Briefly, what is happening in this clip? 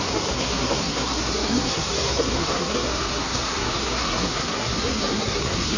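Steady outdoor hiss in a park.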